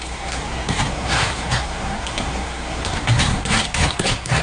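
A hand-held shredder blade scraping across a wedge of raw white cabbage, each stroke a crisp, crunchy rasp. The strokes are scattered at first, then come quickly from about three seconds in.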